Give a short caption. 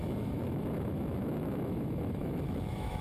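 Suzuki SV650's V-twin engine running at road speed under heavy wind rush on the bike-mounted microphone, its pitch drifting gently up and down.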